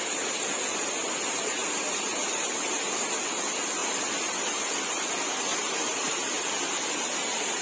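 Small waterfall pouring onto rocks close by: a steady, even rush of splashing water.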